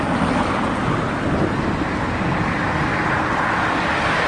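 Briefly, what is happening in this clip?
Road traffic passing close by.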